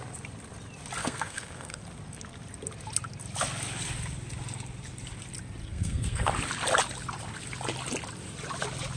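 Water sloshing and splashing in irregular short strokes over a steady low hum, with a louder surge of sloshing about five and a half to six and a half seconds in.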